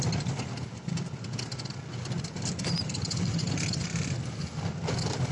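Car interior noise while driving on a rough dirt road: a steady low engine and tyre rumble, with a couple of sharp knocks from bumps, one about halfway through and one near the end.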